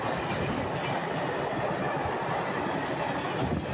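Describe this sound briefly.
A freight train hauled by electric locomotive 163 022-7 approaches and passes at speed, with a loud running rumble from the locomotive and a long rake of empty flat wagons. The wheels clatter over the rail joints.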